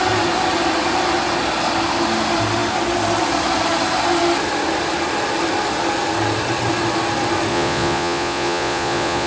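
Steady rushing noise of tofu-shop machinery running, with water pouring from a spout into a stainless steel tank.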